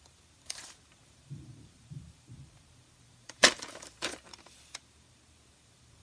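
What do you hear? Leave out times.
Handling noise from a VHS tape box being turned over in the hand.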